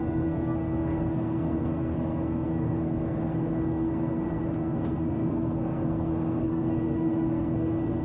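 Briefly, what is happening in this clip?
Cabin noise of a Boeing 737-800 in its climb after takeoff.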